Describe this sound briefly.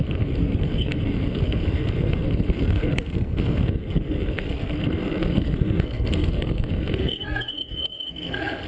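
Mountain bike rolling down a gravel and dirt track, tyres crunching over stones and the bike rattling, with wind noise.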